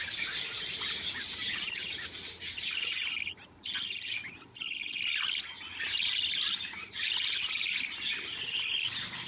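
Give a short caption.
Budgerigar chicks begging with a dense chatter of high cheeps while their mother feeds them.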